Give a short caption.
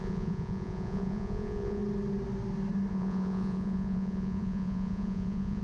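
Ferrari 458 Italia's V8 droning at a steady highway cruise, heard from inside the cabin over tyre and road noise.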